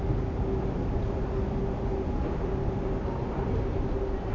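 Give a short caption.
Steady low rumble with a constant mid-pitched hum running underneath, the ambience of an underground subway station.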